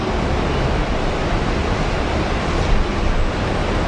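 Steady, even rushing noise of a floor-standing air-conditioning unit and an electric fan running in the room, with no voice over it.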